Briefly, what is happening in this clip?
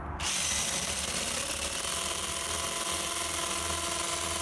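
Cordless drill boring into a brick wall, enlarging pre-drilled pilot holes to full size.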